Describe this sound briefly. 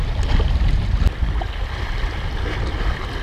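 Wind buffeting the microphone as a low rumble, over small waves washing against breakwater rocks.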